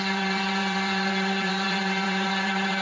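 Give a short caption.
Router spindle of a homemade manual copy router running steadily while its fine engraving bit cuts grooves into a wooden board: a steady motor hum, with a higher cutting hiss that swells at times as the bit bites.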